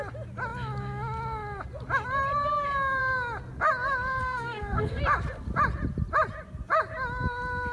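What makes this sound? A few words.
dog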